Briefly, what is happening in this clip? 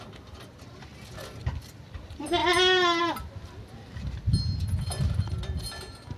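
Alexandrine parakeet calling.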